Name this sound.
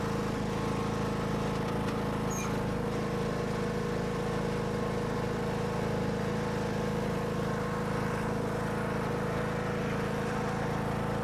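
lawn tractor engine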